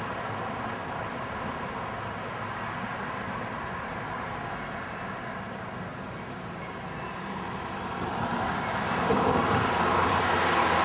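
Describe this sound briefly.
Road noise from a vehicle driving along a city street: a steady rush of tyres and engine.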